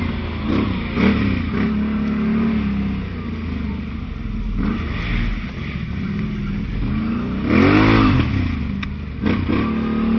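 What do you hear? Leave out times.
Can-Am Outlander 1000 ATV's V-twin engine revving up and down over and over, working under load through deep mud.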